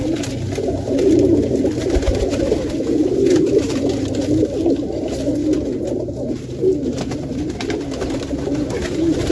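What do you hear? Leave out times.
A flock of Pakistani and Indian high flyer pigeons cooing together in a small loft room, many low coos overlapping into a continuous murmur.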